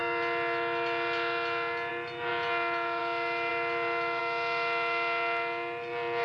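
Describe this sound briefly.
A loaded coal train rolls past with a steady rumble of wheels on rail.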